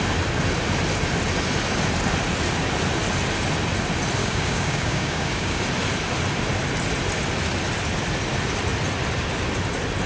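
Freight train's tank cars rolling past: a steady rumble of steel wheels on the rails.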